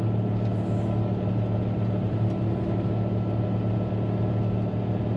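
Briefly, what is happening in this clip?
Cat motor grader's diesel engine running steadily as the machine travels along a dirt road, a constant low drone with a faint steady high whine above it.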